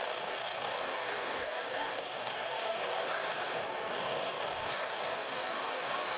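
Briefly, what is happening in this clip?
Harbor Freight combination belt and disc sander running with a piece of cherry pressed hard against its 6-inch sanding disc: a steady abrasive hiss of grit on wood over the motor. The motor holds its speed under the hard pressure without stalling.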